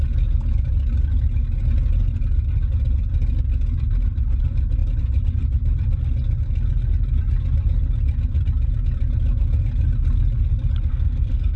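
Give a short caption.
Motorboat engine running steadily at speed, a constant deep rumble mixed with the rush of the churning wake just below the stern-mounted camera. It holds one even pitch and level throughout, running smoothly.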